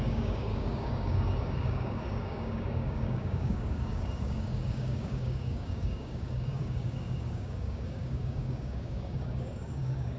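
Busy city street traffic: a large vehicle's engine running close by with a low, pulsing hum over steady road noise.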